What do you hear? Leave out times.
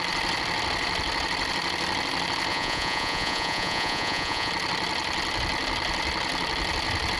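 Engine sound of a Detroit Diesel 3-71 two-stroke diesel, reproduced by a Lego model engine's sound system, running steadily and gradually getting quieter.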